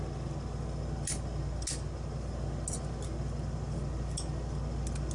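Light metal clicks of tweezers and small lock pins being handled as a challenge lock's brass cylinder is taken apart: scattered sharp ticks, the loudest a little over one and a half seconds in, with a cluster near the end.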